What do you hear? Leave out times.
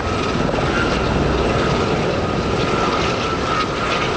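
Military helicopters flying overhead.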